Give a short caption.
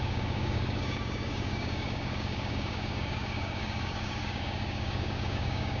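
Diesel-driven band sawmill running steadily: the engine's even drone and the running band saw, with slabs of wadang timber being fed through the blade.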